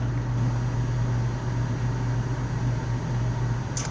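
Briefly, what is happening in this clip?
A steady low hum over a constant hiss.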